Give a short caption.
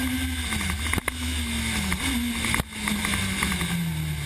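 Sport motorcycle engine at racing revs, heard from the onboard camera under a steady heavy rumble of wind on the microphone. Its pitch rises and falls with throttle and gear changes, with brief dips at shifts.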